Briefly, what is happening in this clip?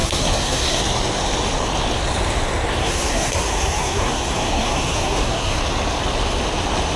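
Steady rushing of a shallow creek flowing over a gravel bed.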